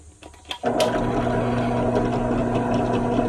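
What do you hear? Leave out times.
Drill press running, its twist bit drilling a hole through the steel of a knife blank cut from an old saw blade.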